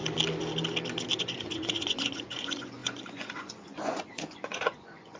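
Handling noise from a lamp socket with an LED bulb and its cable being turned over in the hands: a string of small plastic clicks and rustles, with a couple of sharper clicks about three and a half and four and a half seconds in.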